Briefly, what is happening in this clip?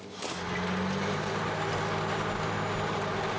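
Caterpillar crawler bulldozer's diesel engine running steadily as the machine works up a snow pile.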